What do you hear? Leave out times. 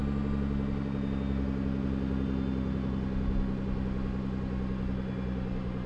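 Stock 2024 Nissan GT-R's twin-turbo 3.8-litre V6 idling, heard at the exhaust tips.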